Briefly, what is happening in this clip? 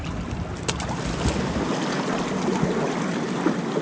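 Steady wash of wind and small waves lapping at the jetty rocks.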